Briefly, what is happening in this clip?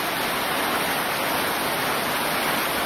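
Heavy tropical summer-storm downpour.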